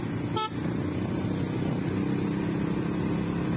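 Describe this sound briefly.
Motorcycle engine and wind noise while riding in traffic.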